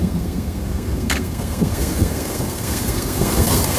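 Storm wind buffeting the microphone with a steady low rumble, light rain hissing faintly and growing near the end, and one sharp tap about a second in.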